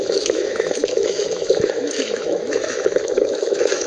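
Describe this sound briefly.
Underwater sound over a pebble seabed: a steady, muffled water hum with many small clicks and crackles throughout.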